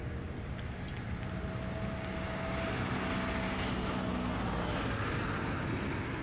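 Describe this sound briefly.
A motor vehicle passing by.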